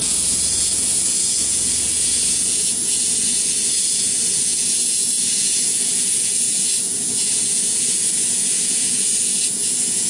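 Airbrush spraying satin varnish: a steady hiss of air and atomised varnish.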